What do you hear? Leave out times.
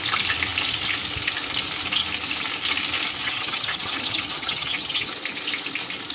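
Marinated chicken leg pieces shallow-frying in a little hot oil in a kadai: a steady sizzle with fine crackling.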